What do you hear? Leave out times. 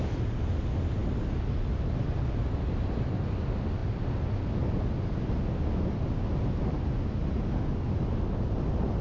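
Loud, steady wind rushing and buffeting over the camera microphone from the airspeed of wingsuit flight.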